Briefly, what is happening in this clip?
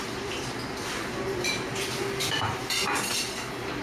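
Cutlery clinking against plates at a dining table: several sharp clinks.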